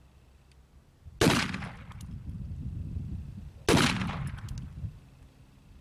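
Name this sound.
revolver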